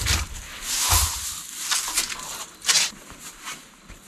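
Footsteps and rustling on a straw-strewn floor, with a few dull knocks and scuffs at uneven times as someone moves about and handles things.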